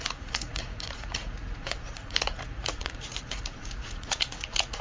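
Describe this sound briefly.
Clear plastic snack wrapper crinkling and being cut open with scissors: a quick run of faint crackles and clicks.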